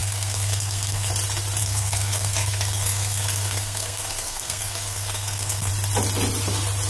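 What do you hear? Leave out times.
Brinjal (eggplant) strips sizzling in a nonstick frying pan.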